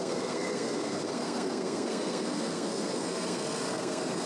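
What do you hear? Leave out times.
R68 subway train pulling into a station and braking to a stop: a steady rumble of wheels on rail with a high wheel squeal, slowly fading as it slows.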